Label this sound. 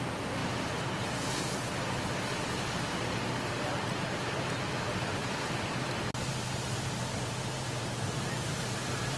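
fire hose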